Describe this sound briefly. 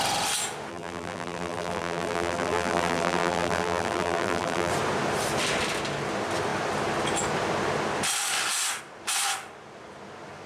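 A power drill spinning the single-cylinder two-stroke engine of a Motobecane moped through its CDI flywheel to turn it over for starting.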